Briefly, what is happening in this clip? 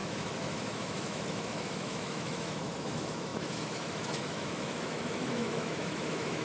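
Luxury bus running at highway speed, a steady rush of engine, tyre and wind noise heard from inside the driver's cabin.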